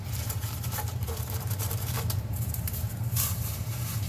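Saltine crackers being crushed by hand, a run of dry crackling and crunching as the crumbs fall into the bowl of raw ground beef.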